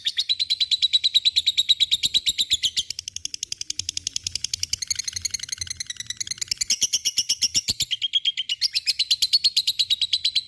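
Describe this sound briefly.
Lovebird giving its long 'ngekek' chatter.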